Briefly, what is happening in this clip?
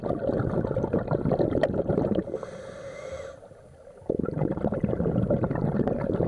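Scuba diver breathing through a regulator underwater: a short hissing inhale through the demand valve.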